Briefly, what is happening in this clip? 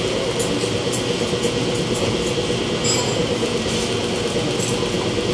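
Barber's scissors snipping hair in light, irregular clicks over a steady electric hum.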